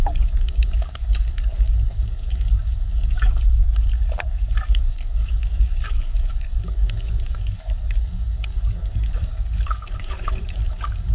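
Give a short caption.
Muffled underwater sound picked up through a GoPro's sealed waterproof housing: a steady low rumble of water moving around the case.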